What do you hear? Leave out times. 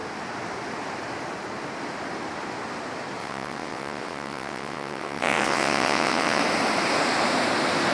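Floodwater in a stream rushing steadily.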